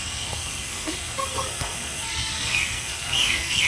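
A bird calling outdoors: a quick run of short, falling chirps in the second half, over a faint steady hiss from eggs frying in shallow oil in a pan.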